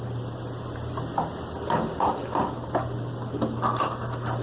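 Cardboard hair-dye box being opened and its contents handled: quiet at first, then several sharp taps and clicks about two seconds in, with softer rustling towards the end.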